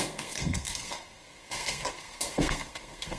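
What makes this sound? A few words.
footsteps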